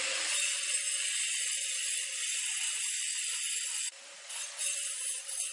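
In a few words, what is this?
power tool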